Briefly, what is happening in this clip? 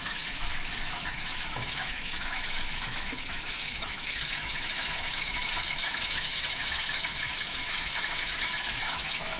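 Steady sizzling of food frying in a hot cooking pot.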